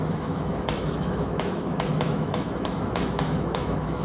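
Chalk writing on a blackboard: a quick run of about a dozen sharp taps from about a second in, roughly four a second, with light scratching between them as the letters are formed.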